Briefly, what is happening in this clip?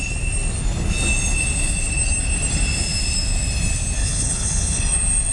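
Covered hopper cars of a freight train rolling through a sharp curve. Their wheels squeal with several high-pitched whines that come and go and change pitch, over a heavy low rumble of the wheels on the rails. The squeal comes from the wheel flanges grinding against the rail in the tight curve.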